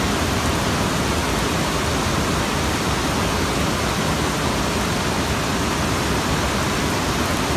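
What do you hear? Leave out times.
Heavy rain pouring down in a steady, dense hiss that stays even throughout.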